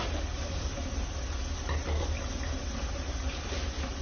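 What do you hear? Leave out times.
Hot water running steadily from a kitchen tap into a mixing bowl in the sink, an even hiss, with a few scattered knocks.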